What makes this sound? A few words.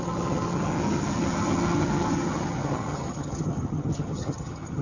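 diesel engine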